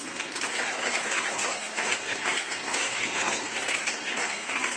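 A small group of students clapping their hands in applause, many quick claps blending into an even run of applause.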